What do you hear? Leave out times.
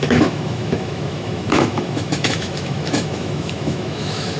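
Scattered light clicks and taps of small screws, parts and a tool being handled while a bolt is fitted to a scale RC model chassis kit.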